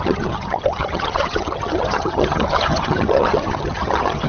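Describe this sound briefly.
Sea water sloshing and splashing, with many small irregular splashes over a steady wash.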